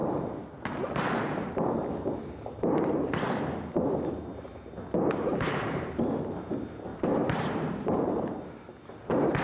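Boxing gloves smacking into focus mitts as a southpaw drills his straight left hand to the pads. The sharp, echoing smacks come repeatedly, often two close together, about every two seconds.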